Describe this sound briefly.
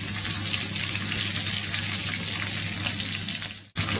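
Minced garlic sizzling in hot oil in a steel wok, stirred with a wooden spatula that scrapes now and then.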